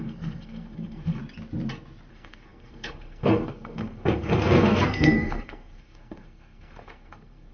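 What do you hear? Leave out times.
A wooden bird-cage toy with dangling wooden blocks clacks and knocks against itself and the metal cage bars as it is unhooked and lifted out, with scattered clicks.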